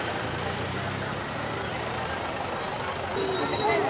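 Steady outdoor street ambience: a low engine rumble under the faint murmur of a crowd.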